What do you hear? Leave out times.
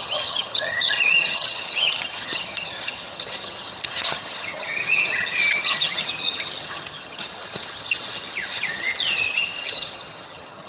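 Songbirds chirping and singing, many short rising and falling calls throughout, with a few sharp clicks scattered in between.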